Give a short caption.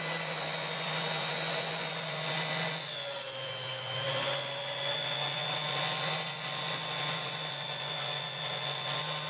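Small 3-inch bench grinder running with a steady whine, over a rasping rub as screws held in locking pliers are ground clean against its spinning wheel.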